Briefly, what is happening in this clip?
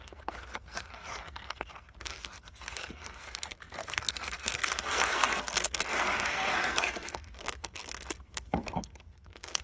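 Cardboard snack box being torn open and its plastic tray pulled out, with scraping, rustling and crinkling packaging.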